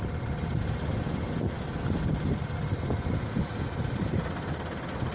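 Wind buffeting the microphone in irregular gusts over the steady rush of the sea along a sailing ship's hull, heard on open deck under way.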